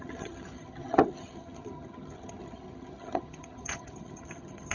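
A handful of sharp metallic clicks and knocks, the loudest about a second in, from fishing tackle and a de-hooker being worked on the hook of a small fish hanging from the line, over a steady low hum.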